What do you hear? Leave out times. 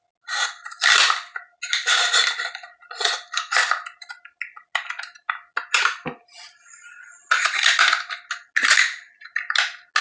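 Metal parts of a Sig Sauer MCX Spear LT carbine clicking, sliding and clacking as the lubed bolt carrier and recoil assembly are worked into the receiver: irregular sharp clicks and short scraping rattles.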